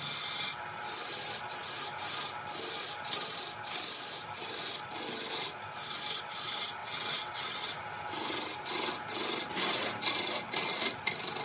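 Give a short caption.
Wood lathe turning a large wooden blank while a long hand-held turning tool cuts into it, shavings tearing off: a rough, hissing cutting noise over the lathe's steady hum.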